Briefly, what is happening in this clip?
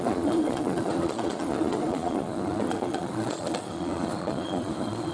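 MARC commuter train hauled by two MP36 diesel locomotives passing at speed, its multilevel coaches' wheels clicking rapidly over the rail joints.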